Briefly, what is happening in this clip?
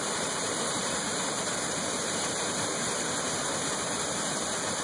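Waterfall and the creek below it rushing in full flow after heavy rain: a steady, unbroken noise of falling and running water.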